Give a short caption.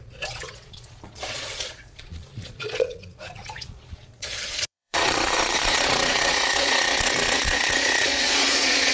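Water rushing loudly in a flooded basement floor pit.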